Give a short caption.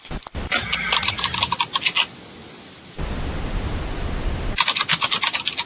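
Computer keyboard typing in three short runs of rapid keystrokes.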